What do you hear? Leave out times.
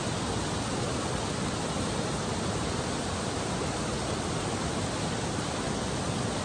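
Waterfall pouring: a steady, dense rush of falling water.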